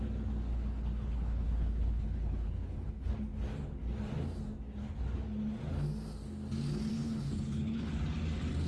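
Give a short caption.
First-generation Chrysler Hemi V8 running on an engine dynamometer.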